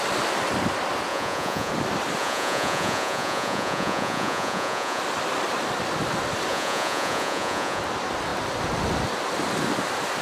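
Choppy Lake Ontario waves washing steadily against the shore, with wind gusting on the microphone as a low, uneven rumble.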